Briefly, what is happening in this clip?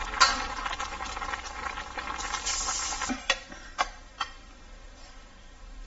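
Corn relish in pickling brine boiling in a stainless saucepan on the stove: a faint crackling bubble with a hiss of steam.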